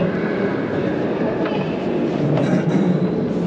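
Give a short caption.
Steady rumbling ambience of a busy hall with a constant low hum and background chatter, plus a few knocks and clunks as someone climbs into a racing truck's cab.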